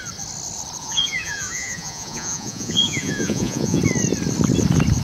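Bush dawn chorus: a steady, pulsing high insect chorus, with a bird repeating short whistled notes that slide downward. A low rustling, crackling noise builds in the second half.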